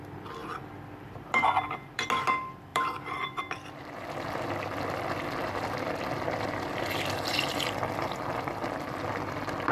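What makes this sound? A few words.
cooking pot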